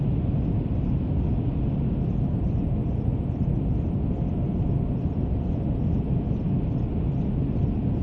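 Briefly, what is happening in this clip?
Steady low rumble of running machinery with a faint steady hum.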